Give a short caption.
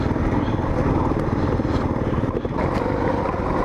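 Dual-sport motorcycle engine running under load as it is ridden up a rocky dirt trail, its note rising and falling with the throttle.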